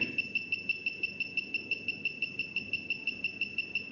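A high-pitched tone pulsing rapidly and evenly, about six or seven short pulses a second, steady in pitch.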